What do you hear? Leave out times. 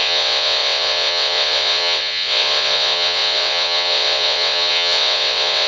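Spirit box radio scanner sweeping through stations: a loud, steady hiss of static with a few brief dropouts.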